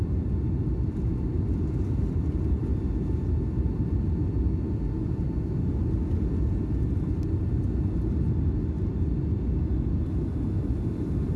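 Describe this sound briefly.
Cabin noise inside a Boeing 757-200 airliner: a steady low rumble of engines and airflow, with faint steady tones above it and no thumps.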